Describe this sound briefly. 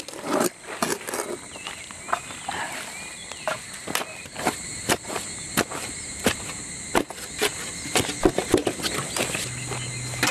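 A shovel digging a ditch in wet, grassy soil: irregular chops and scrapes as the blade cuts into turf and mud and throws it aside.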